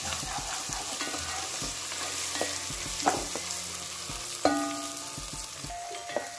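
Ground onion and ginger-garlic paste sizzling in hot oil in a pot while being stirred with a wooden spatula, which scrapes and knocks against the pot now and then.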